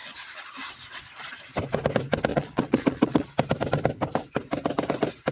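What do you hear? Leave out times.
A ceramic wall tile being worked by hand into notched tile adhesive.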